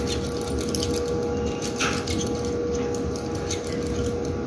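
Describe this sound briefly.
Plastic inoculating loop stirring and scraping inside a glass test tube of liquid, a run of faint ticks and rubs as bacterial colonies are emulsified into a suspension. A steady mid-pitched hum runs underneath.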